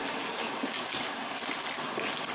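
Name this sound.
food mashing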